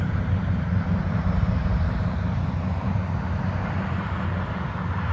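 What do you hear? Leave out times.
Steady low rumble and hiss of a vehicle in motion, engine and road noise.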